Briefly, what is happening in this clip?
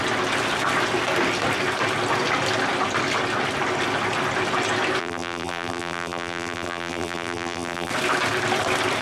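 Shrimp tempura and batter frying in a deep fryer of hot oil: a steady, dense sizzle full of fine crackles, with a faint steady hum underneath.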